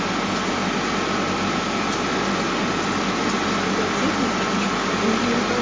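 Steady room hum and hiss, like a fan or air conditioner running, with a faint high whine held throughout.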